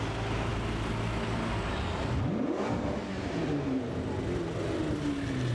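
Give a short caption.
A supercar engine running low and steady.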